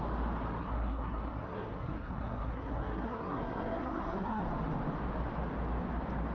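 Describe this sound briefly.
Street ambience.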